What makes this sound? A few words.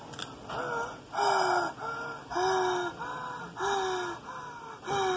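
breathing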